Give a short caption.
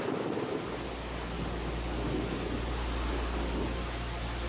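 Thunder rumbling over steady rain.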